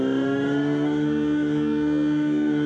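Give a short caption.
Portable fire pump engine running at high revs while it pumps water out through the attack hoses.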